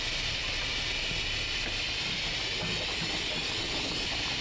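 A miniature 5-inch gauge live-steam locomotive hissing steadily with escaping steam.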